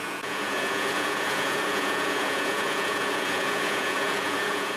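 Kenwood Chef stand mixer motor running steadily as it mixes minced beef with spices, getting a little louder about half a second in and cutting off just before the end.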